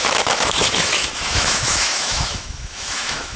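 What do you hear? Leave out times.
Camera handling noise: a dense run of knocks, scrapes and rustles on the microphone as the climber scrambles over rock.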